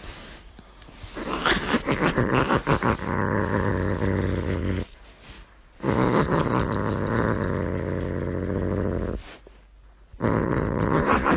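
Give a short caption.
Domestic cats growling and yowling at chickens, over several short clips that break off abruptly.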